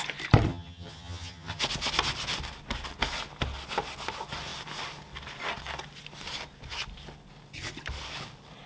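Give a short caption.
A cloth rag rubbing and wiping over a leather axe sheath on a wooden bench, with handling noise throughout.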